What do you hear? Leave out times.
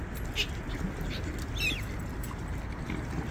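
A few short waterbird calls.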